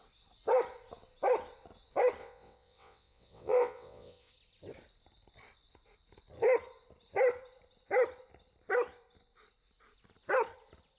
Sound effects > Animals
A random street dog barking at me.
barking, pet, growl, dog, outside, bark, animal